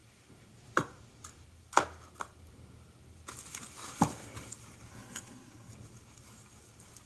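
A cat's paws and body knocking and scratching against a cardboard pizza box as she bats at a feather wand toy: several sharp knocks about a half and one and a half seconds in, then a scratchy rustle of cardboard with one more knock in the middle of it.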